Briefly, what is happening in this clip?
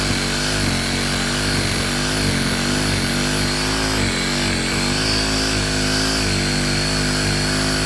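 Reciprocating saw (sawzall) with a wood blade running continuously as it cuts through a tree root in the ground, its motor pitch wavering as the blade loads up in the wood.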